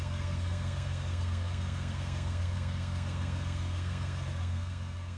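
2009 Honda Accord engine idling steadily with a low, even hum, shortly after being started by remote starter.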